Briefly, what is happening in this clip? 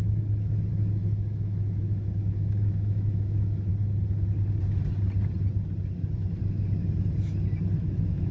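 Cabin noise of a Boeing 777-200 heard from a window seat over the wing during landing: a steady low rumble of engines and airflow.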